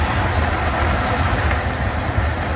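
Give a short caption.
Steady low running hum inside a 2019-2022 Honda Insight's cabin, with a few faint ticks from the dashboard air vent. The ticks are the vent rattle that the dealer has not been able to fix.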